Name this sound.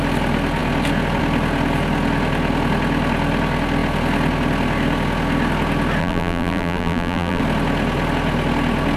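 vehicle engine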